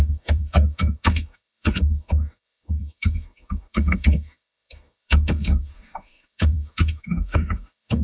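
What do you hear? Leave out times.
Rapid dull knocking and tapping inside a wooden starling nest box, from European starlings pecking and scrabbling.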